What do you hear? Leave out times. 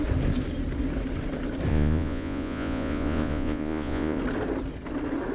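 Mountain bike descending a rough downhill trail: tyres rumbling over dirt and the bike rattling, with frequent knocks as it hits bumps.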